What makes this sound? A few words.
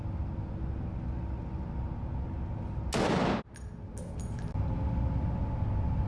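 rifle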